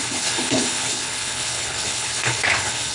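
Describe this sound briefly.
Metal spatula knocking and scraping against a wok, with food sizzling in hot oil.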